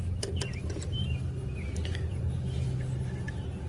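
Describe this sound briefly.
Scattered sharp clicks of a wrench working the blade-holder bolts on a Delta TP300 planer's cutterhead while the new blades are tightened down, over a steady low hum.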